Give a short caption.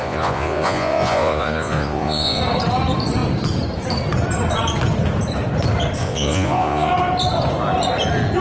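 Basketball bouncing on a hardwood gym floor in play, many short knocks throughout, with voices of players and spectators echoing in the large gym.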